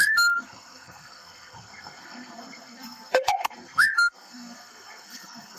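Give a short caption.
Short, loud whistle-like calls that sweep up in pitch.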